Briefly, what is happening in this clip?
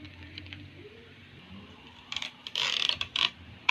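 Clear sticky tape being pulled off a roll in a tape dispenser.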